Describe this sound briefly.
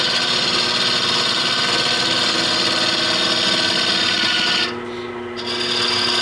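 Wood lathe running while a carbide cutter on a captured boring bar hollows out a spinning wooden vessel: a steady scraping hiss of the cut over the lathe's hum.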